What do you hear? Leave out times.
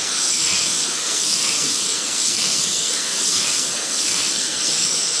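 Airbrush spraying paint: a continuous, steady hiss of air and paint from the nozzle.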